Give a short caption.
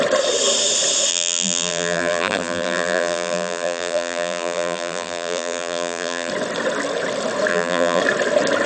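Underwater noise heard through the camera's housing.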